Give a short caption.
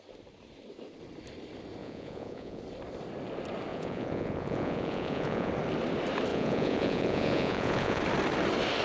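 Wind rushing over a helmet camera's microphone mixed with a snowboard sliding and scraping over packed snow on a downhill run.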